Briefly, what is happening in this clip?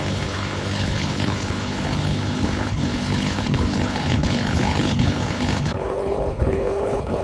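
Pickup truck's V8 engine held at high revs through a burnout, running steadily near the top of its range while the rear tyres spin. The sound switches abruptly several times between takes.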